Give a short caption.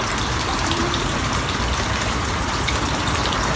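Steady trickling water with faint scattered drips.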